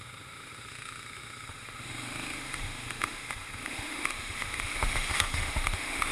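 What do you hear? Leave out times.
Yamaha Warrior 350 ATV's single-cylinder engine running under way over a rough forest track, with knocks from the bumps and wind on the mounted camera's microphone.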